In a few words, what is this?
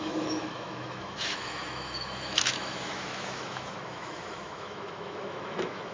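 camera shutter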